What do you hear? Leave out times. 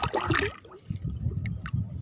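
Water sloshing and splashing around someone wading through a reservoir, irregular.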